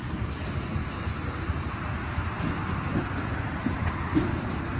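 Freight train cars rolling along the tracks below: a steady rumble of wheels on rail with a few faint clacks.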